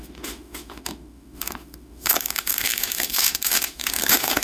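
Foil trading-card pack wrapper crinkling and tearing as it is handled and opened, starting about two seconds in after a few faint ticks of card handling.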